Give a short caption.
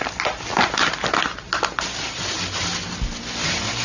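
Thin plastic disposable gloves crinkling as hands scoop out and knead fresh glue slime.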